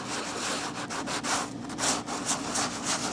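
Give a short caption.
Sanding sponge rubbed back and forth over wet paper in quick repeated scratchy strokes. It is scuffing the paper backing of a gel medium image transfer to help the water soak in before the backing is rubbed away.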